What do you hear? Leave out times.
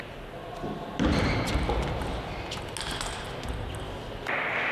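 Table tennis rallies: a celluloid-type ball clicking sharply off the rackets and the table in quick exchanges, with a few heavier knocks.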